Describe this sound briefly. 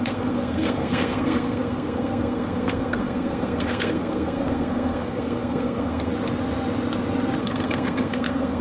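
Metal barbecue tongs clicking and clattering against the grate of a charcoal kettle grill as pieces of meat are turned, over a steady low mechanical hum.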